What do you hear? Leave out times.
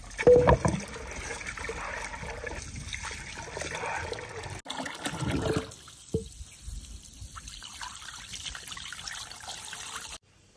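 Water running and splashing into a stone basin as a black kettle is filled.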